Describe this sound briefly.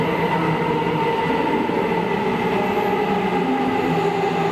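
Washington Metrorail subway train arriving in an underground station: a steady rumble with a motor whine that falls in pitch as the train slows.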